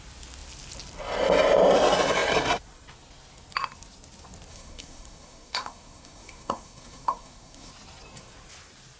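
Close-up kitchen handling sounds as chopped scrambled egg is tipped from a glass bowl onto raw dough: a loud rustling noise lasting under two seconds, then four light, sharp taps spread over the next few seconds.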